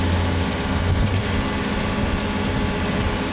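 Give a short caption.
Diesel engine of a wheeled excavator carrying a tree spade, running steadily as the spade works a tree out of the ground.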